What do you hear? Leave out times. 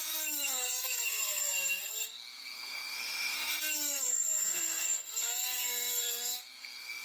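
Dremel rotary tool with a small grinding stone sharpening the teeth of a steel hole saw. The motor's whine sags in pitch as the stone bites down a tooth into the gullet.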